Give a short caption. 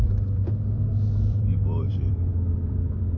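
Car engine and road rumble heard from inside the cabin as the car pulls away.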